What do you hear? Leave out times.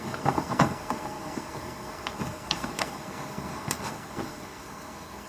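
Epson WF-2750 inkjet printer's mechanism clicking and ticking irregularly over a faint steady hum.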